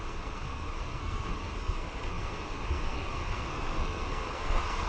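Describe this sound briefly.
Whitewater rapids rushing steadily around a kayak running downriver, with a heavy low rumble underneath.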